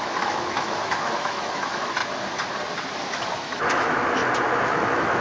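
Airport moving walkway with a child's small rolling suitcase: a steady hiss with many small irregular clicks. About three and a half seconds in it cuts to the smoother, steady hiss of an airliner cabin in flight.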